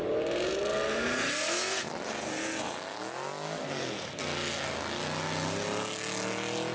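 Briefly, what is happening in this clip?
Car burnouts: engines revving hard and tyres spinning and squealing, with a crowd's voices.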